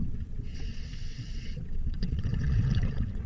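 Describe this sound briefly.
A scuba diver breathing through a regulator underwater.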